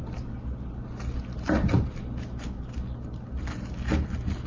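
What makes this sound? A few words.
knife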